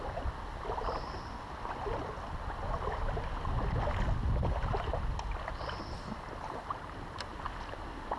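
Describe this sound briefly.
Water sloshing, splashing and dripping around a small paddle craft as it moves slowly through shallow water, with many small irregular splashes.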